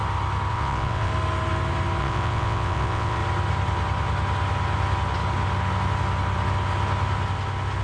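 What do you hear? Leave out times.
T44 diesel-electric locomotive running under power, heard from inside its cab.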